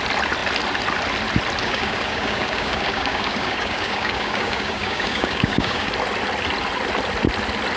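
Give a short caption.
Small woodland stream trickling steadily over a low ledge into a shallow pool. A few sharp clicks stand out.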